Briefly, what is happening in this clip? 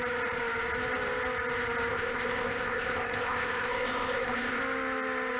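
Pitbull 250 FPV racing quadcopter's brushless motors and propellers whining steadily in flight, heard from the craft's onboard camera.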